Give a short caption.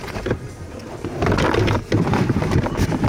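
Handling noise from work under the dashboard: a run of sharp plastic clicks and knocks.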